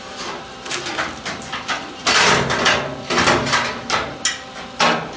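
Irregular metal knocks and scraping as a steel roll pan is worked into place on the back of a pickup. The loudest clank comes about two seconds in, with a few sharper knocks near the end.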